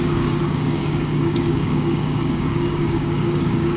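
A steady mechanical hum with two constant low tones and a light hiss, like ventilation or other running building equipment, with one faint click about one and a half seconds in.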